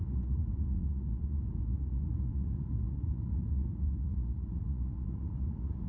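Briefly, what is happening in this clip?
Cabin noise of a Boeing 737-800 on final approach with flaps down: a steady low rumble of its CFM56 engines and the airflow, with a faint steady high whine on top.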